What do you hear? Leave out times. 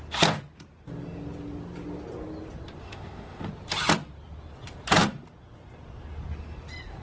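Cordless drill driving screws through an OSB board into wooden legs.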